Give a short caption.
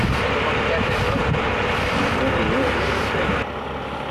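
Large vehicle engines running, with indistinct voices over a steady rumble.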